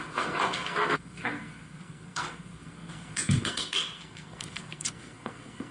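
A scattering of light clicks and knocks, with a louder knock and thump a little before three and a half seconds in, followed by a quick cluster of sharp clicks.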